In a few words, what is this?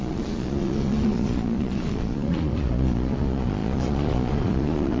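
bus engine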